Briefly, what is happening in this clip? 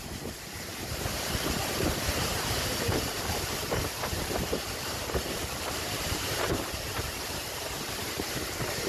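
Storm wind gusting to about 75 km/h with heavy wind-driven rain, a dense gusty hiss with the wind buffeting the microphone.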